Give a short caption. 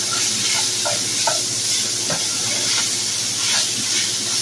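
Ground beef frying in a skillet with a steady sizzle, while a spatula stirs and scrapes it in short strokes.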